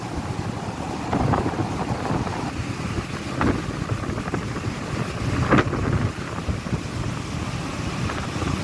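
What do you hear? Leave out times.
Gale-force wind buffeting the microphone as a constant rough rumble.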